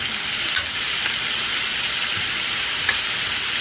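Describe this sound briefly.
Sliced onions, carrots and bell peppers sizzling steadily in a stainless steel skillet, with a metal utensil clinking and scraping against the pan as they are stirred.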